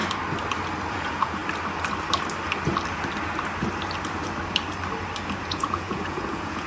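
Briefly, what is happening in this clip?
Wooden stir stick tapping and scraping against a glass beaker as kojic dipalmitate powder is stirred into warm oil to dissolve it: a scatter of light, irregular clicks over a steady low hum.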